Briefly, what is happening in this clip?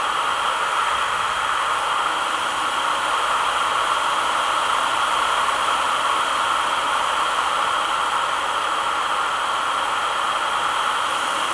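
Steady rushing airflow and whirring of a radio-controlled model aircraft in flight, picked up by its onboard camera.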